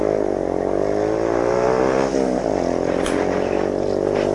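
Motorcycle engine under way, its revs dipping, climbing, then dropping sharply about halfway through before holding steady, with a single sharp click about two-thirds of the way in.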